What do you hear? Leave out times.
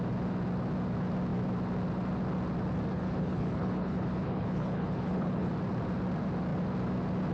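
Supermarine Spitfire's V12 piston engine and propeller running steadily in cruising flight, heard from inside the cockpit as a loud, unchanging drone with a strong low hum and rushing air.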